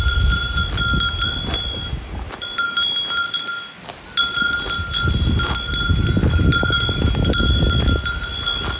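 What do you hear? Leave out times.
Cowbells clanking steadily on grazing cows, their ringing held at the same pitches with many small knocks.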